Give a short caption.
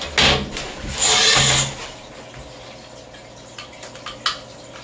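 Handling noise from a window-screen frame and its mesh: a few sharp knocks and taps against the frame and table.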